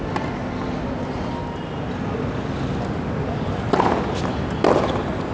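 Tennis ball struck by rackets during a point: two sharp hits about a second apart, a little over three and a half seconds in, with a weaker knock near the end, over steady low background noise.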